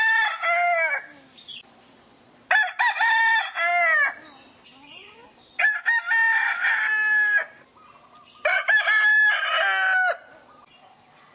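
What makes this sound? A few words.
rooster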